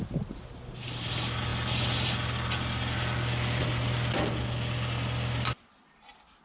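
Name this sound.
power tool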